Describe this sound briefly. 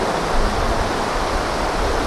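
River water rushing over rocks and boulders in shallow rapids: a steady rushing noise.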